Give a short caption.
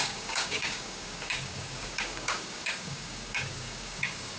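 Hermle mechanical wall clock ticking.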